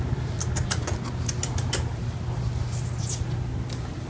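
Kittens moving about: a run of light clicks and taps, then a short, high-pitched squeak about three seconds in, followed by a fainter second one.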